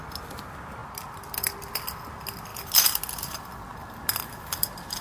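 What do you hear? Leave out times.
Scattered clicks and clinks of small hard objects being handled, as someone rummages for something.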